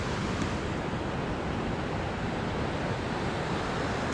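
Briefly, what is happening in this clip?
Steady hiss of surf washing onto a sandy beach, mixed with wind rumbling on the microphone.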